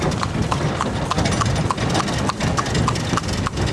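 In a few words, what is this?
horse hooves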